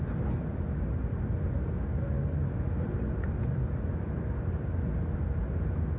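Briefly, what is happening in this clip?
Steady low hum inside a standing E7 series Shinkansen carriage, with a faint steady tone above it and a few faint clicks.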